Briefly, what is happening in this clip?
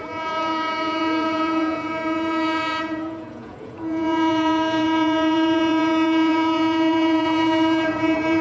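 An approaching train's horn sounds almost without a break.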